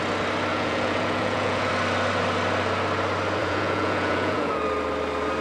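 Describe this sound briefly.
An engine running steadily at idle.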